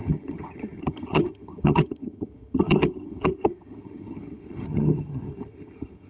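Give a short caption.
Handling noise as a phone is fitted and lined up on a rifle scope.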